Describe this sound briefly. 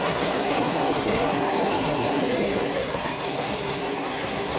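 Indian Railways passenger coaches rolling past at speed, a steady rumble and clatter of wheels over the rail joints.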